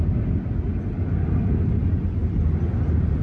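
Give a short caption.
Steady low outdoor rumble.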